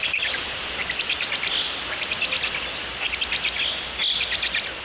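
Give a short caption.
Songbirds singing in the surrounding forest.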